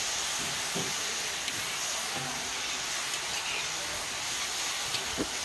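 Cauliflower, pumpkin and potato frying in oil in a large iron kadai, a steady sizzling hiss, as a steel spatula stirs them.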